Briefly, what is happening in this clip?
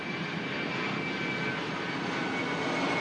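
Jet airplane passing overhead.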